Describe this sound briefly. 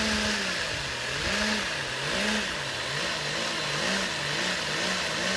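Lego single-piston vacuum-powered motor with a belt-driven 3D-printed roots-style supercharger, revved up and down on its throttle.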